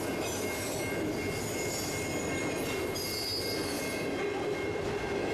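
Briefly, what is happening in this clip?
Freight train's autorack cars rolling past: a loud, steady rumble of steel wheels on rail, with irregular high-pitched wheel squeal coming and going.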